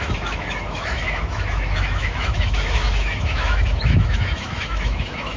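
A crowded colony of nesting birds calling, many short overlapping calls at once, over a low steady rumble.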